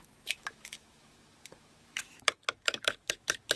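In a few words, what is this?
fork and bowl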